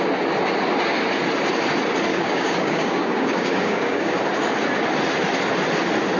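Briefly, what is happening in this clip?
Steady ride noise inside a vintage R1–R9 series 'Arnine' New York City subway car under way: wheels running on the rails with a clickety-clack from the rail joints.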